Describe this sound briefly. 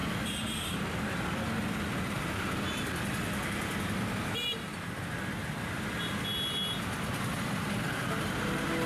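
Busy road traffic of auto-rickshaws, motorbikes and cars moving off and crossing, engines running steadily, with frequent short high-pitched horn toots and people's voices.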